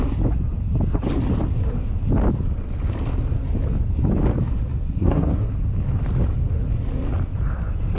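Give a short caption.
Wind buffeting the microphone of a helmet-mounted camera as a downhill mountain bike rides down a dirt bike-park trail, a steady low rumble with frequent knocks and rattles from the bike over rough ground.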